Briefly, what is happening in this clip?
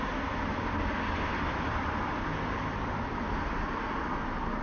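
Steady hum of distant traffic.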